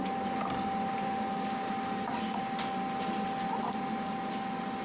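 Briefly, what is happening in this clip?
Wire-feed welder arc crackling and sputtering in stop-start runs, set to low heat and a slow wire feed, as weld is built up inside a chrome socket.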